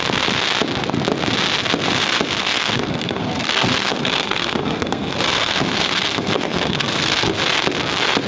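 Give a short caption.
Fireworks finale: an unbroken barrage of rapid bangs and crackling stars.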